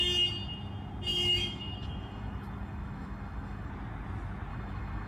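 Two short horn toots about a second apart, over a steady low hum.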